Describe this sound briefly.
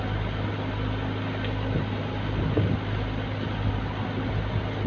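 Heavy truck's diesel engine idling steadily, a constant low hum. A few rough gusts of wind on the microphone are heard over it.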